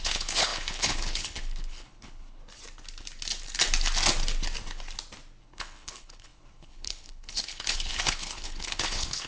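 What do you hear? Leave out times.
Foil wrappers of 2020 Panini Contenders Football card packs being torn open and crinkled by hand.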